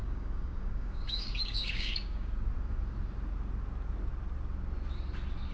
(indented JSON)
{
  "title": "Myoken-ji temple, Kyoto - near the daimon doors, bird",
  "date": "2014-10-31 12:07:00",
  "latitude": "35.03",
  "longitude": "135.75",
  "altitude": "66",
  "timezone": "Asia/Tokyo"
}